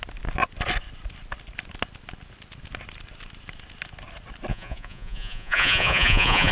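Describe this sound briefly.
Carveboard wheels rolling over a wet, flooded road, with scattered clicks and knocks.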